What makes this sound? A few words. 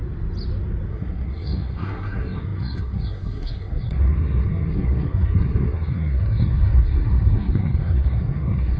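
bird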